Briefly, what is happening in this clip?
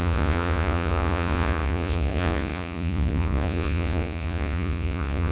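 Wind rushing over the microphone and the rattle and crunch of a mountain bike's tyres and frame as it descends a dirt and gravel trail at speed.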